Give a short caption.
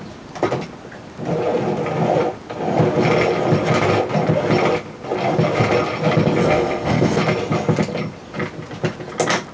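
A crank pencil sharpener being turned, its cutter grinding on a pencil with a continuous mechanical whirring broken by irregular clicks and rattles.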